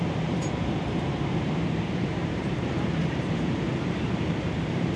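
Steady airliner cabin noise in flight: an even rush of air and jet engines with a low hum underneath.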